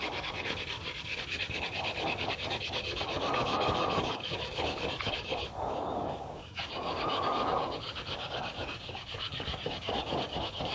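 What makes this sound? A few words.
steel wool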